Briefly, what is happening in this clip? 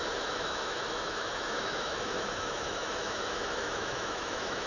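Hand-held hair dryer blowing steadily, an even rush of air with a faint high whine.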